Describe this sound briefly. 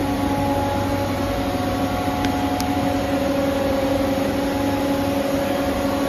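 Steady machinery hum: a low drone with several held tones above it that waver slightly in strength, like running motors and fans.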